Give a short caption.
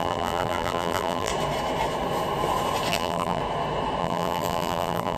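Manual toothbrush scrubbing teeth: soft repeated rubbing strokes over a steady low background noise.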